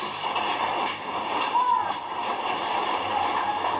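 Heavy hailstorm: hail and rain pouring down in a steady, dense roar.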